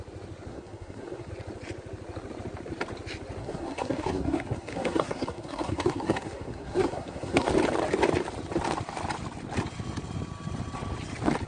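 Yamaha NMax 155 scooter's single-cylinder engine running under load on a rough uphill dirt road, with scattered knocks from the bumpy ride. It gets louder in the middle.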